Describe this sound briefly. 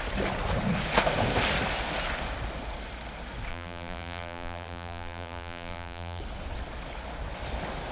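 Elephants wading and splashing in a water hole: water sloshing and churning around them.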